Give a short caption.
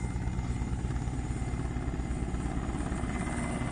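Helicopter in flight.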